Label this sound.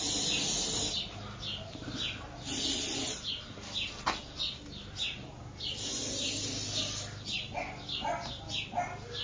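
spray can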